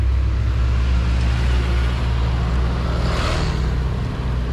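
Diesel engine of a FAW JH6 heavy tractor unit running slowly under a 75-ton excavator load, a steady low drone. A brief hiss swells and fades about three seconds in.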